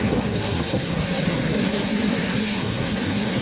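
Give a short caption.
Twin turboprop transport plane's engines running on the ground: a steady low rumble under a high turbine whine.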